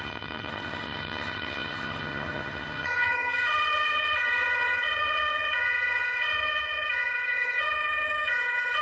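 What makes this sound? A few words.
siren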